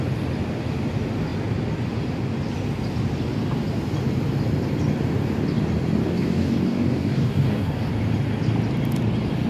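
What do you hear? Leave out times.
Outdoor city street ambience: a steady low rumble of distant traffic, growing slightly louder over the stretch.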